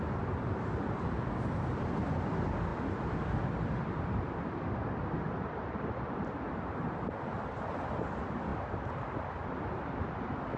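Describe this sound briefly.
Steady outdoor city street noise: a continuous rushing hiss of traffic and wind.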